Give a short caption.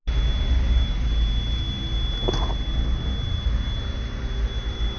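Ashok Leyland Dost CNG engine idling steadily, heard close up in the open engine bay.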